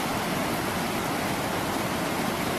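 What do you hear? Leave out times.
Rushing water of wide, shallow river rapids breaking over rocks: a steady, dense roar.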